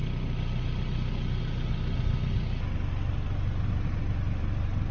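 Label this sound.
car engine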